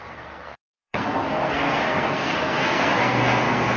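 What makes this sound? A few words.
diesel locomotive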